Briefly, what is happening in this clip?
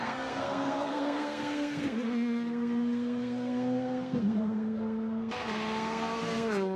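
Rally cars' turbocharged four-cylinder engines at high revs as they drive through the stage, the pitch jumping down and back up with each gear change, with a few sharp cracks.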